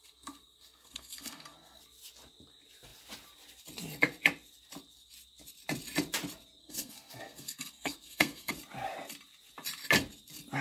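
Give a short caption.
Scattered metallic clicks, knocks and scrapes as a CV axle is pushed and twisted by hand to seat it in the housing.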